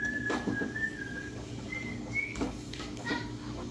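Soft whistling: one high note held for over a second, then two short, slightly higher notes, over a low steady hum, with a light click about half a second in.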